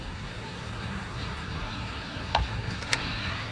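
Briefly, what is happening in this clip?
Plastic flour packet crackling as the last flour is shaken out into a plastic bowl.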